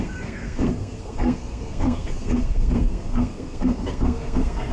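Saddle-tank steam locomotive working under steam: a regular exhaust chuff with a hiss, the beats coming quicker as it picks up speed.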